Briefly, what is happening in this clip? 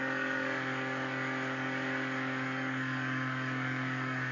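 Noble M400's twin-turbocharged 3.0-litre Ford Duratec V6 running hard on an engine dyno at about three-quarter throttle under heavy load in a stress test. It is a loud, steady engine note whose pitch drifts slowly and shifts in a few small steps as the engine speed changes.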